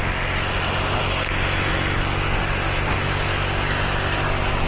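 Motorcycle engine running at a steady speed on the move, over a steady rush of wind and wet-road noise.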